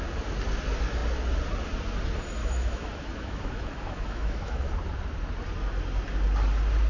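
City street traffic: a steady low rumble of cars in a narrow street, swelling louder for about a second shortly before the end.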